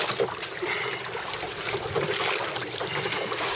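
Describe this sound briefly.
Oars working a Hankins lifeguard boat through choppy sea: irregular splashes and sloshing of water at the oars and hull, with wind on the microphone.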